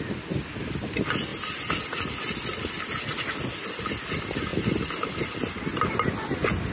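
A spoon stirring jhal muri (spiced puffed rice) in an aluminium mug: a dry, dense rattle of the grains against the metal, then a few sharp clinks of the spoon on the mug near the end. Low wind and surf rumble underneath.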